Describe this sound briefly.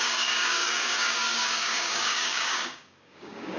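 Power tools at work on framing lumber: short runs of a drill driving screws, its whine dropping in pitch as each screw pulls tight.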